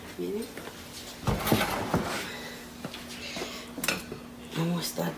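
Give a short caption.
Kitchen dishes and utensils knocking and clinking around an enamel cooking pot.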